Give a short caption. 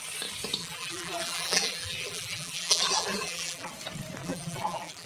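Steel spatula stirring and scraping onion, garlic, tomato and ginger frying in a little oil in a black iron kadai: irregular scrapes and knocks of the spatula against the pan over a soft sizzle, as the masala base is sautéed.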